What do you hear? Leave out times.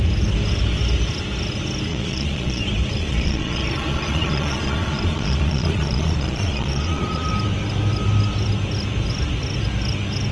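Low, steady rumble of a distant freight train receding down the line.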